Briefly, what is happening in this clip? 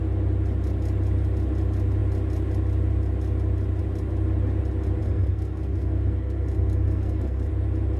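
Large diesel engine idling with a steady low drone, heard from inside a haul truck's cab.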